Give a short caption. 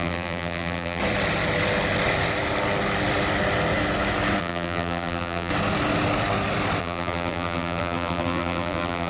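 Kawasaki OH-6D light helicopter's turboshaft engine and rotor running steadily, a dense rotor noise with steady engine tones, as it lifts off into a low hover.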